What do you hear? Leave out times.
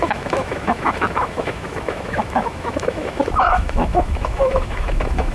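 Flock of chickens clucking and calling softly in short, scattered notes, with small clicks and scratches among them.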